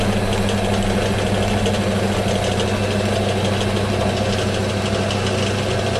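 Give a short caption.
A metal lathe runs steadily, spinning an electric motor armature for a light skim of its worn commutator.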